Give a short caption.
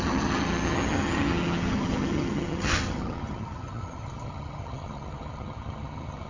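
A fire engine's diesel engine running as the truck pulls in, growing louder until it passes close with a heavy rumble.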